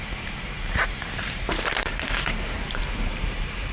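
Scattered soft computer mouse clicks and desk taps, with a quick run of several about two seconds in, over a low steady hum.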